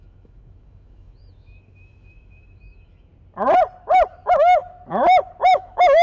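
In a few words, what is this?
owl call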